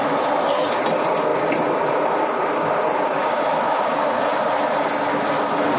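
Volvo semi truck's diesel engine idling, heard as a loud, steady mechanical noise close to the back of the cab.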